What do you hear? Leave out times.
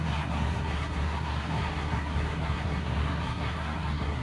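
2010 MaxxForce DT inline-six turbo diesel running through a key-on engine-running standard test.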